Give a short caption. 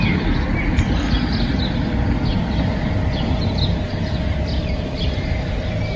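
Birds chirping and singing.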